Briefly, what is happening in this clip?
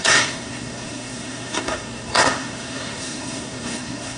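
Scattered metal clinks, clicks and knocks of hands working on parts and screws inside a cassette deck's open sheet-metal chassis, with a few louder knocks spread through, over a low steady hum.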